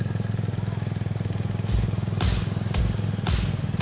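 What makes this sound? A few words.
motorcycle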